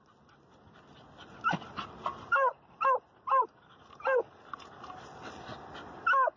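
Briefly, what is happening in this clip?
Hunting dog barking at an armadillo holed up in its burrow while the dogs dig into the hole. About nine short, sharp barks come in irregular groups.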